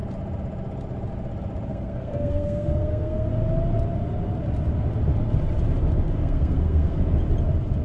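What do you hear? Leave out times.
Isuzu Erga natural-gas (CNG) city bus running, heard from inside the passenger cabin: engine rumble and road noise.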